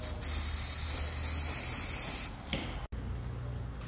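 Aerosol spray can sprayed onto a rag: two short squirts, then a steady hiss of about two seconds, and one more short squirt.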